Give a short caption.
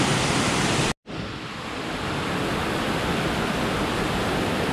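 Steady rushing of a waterfall's water pouring over rock.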